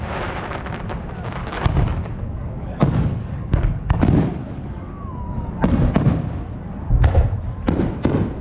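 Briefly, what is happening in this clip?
Aerial firework shells bursting in quick irregular succession.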